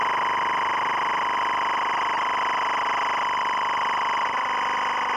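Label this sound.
drone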